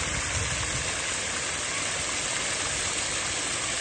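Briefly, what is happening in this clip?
Steady rushing outdoor background noise, with irregular low rumbles now and then.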